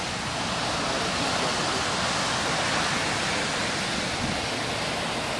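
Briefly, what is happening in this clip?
Heavy surf of large waves, around twenty feet, breaking and washing in, swelling louder and easing in long surges. Wind buffets the microphone throughout.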